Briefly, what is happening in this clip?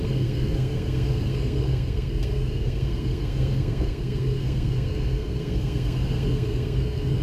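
Steady drone of an ATR 72-500's Pratt & Whitney PW127 turboprop engines and propellers at taxi power, heard inside the cabin: a deep, even hum with a strong low tone.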